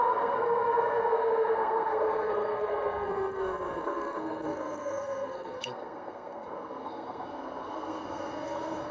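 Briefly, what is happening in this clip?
2018 Rad Power RadRover electric fat-tire bike riding along pavement.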